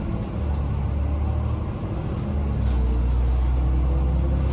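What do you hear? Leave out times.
Alexander Dennis Enviro 500 MMC double-decker bus's Cummins diesel engine running as the bus drives, heard from inside the cabin.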